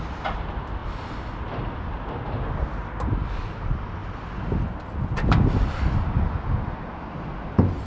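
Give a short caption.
Wind rumbling on a body-worn camera's microphone, with scattered knocks and scuffs of footsteps and gloved hands on concrete and rusty sheet-metal roofing.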